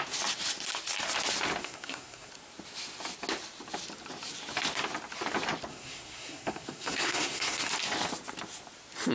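A paper instruction sheet rustling and crinkling as it is unfolded and its pages turned, in irregular short spells with quieter gaps between.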